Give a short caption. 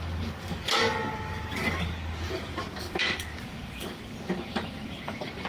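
Rubber deck belt being worked off the steel pulleys of a Craftsman riding-mower deck by hand.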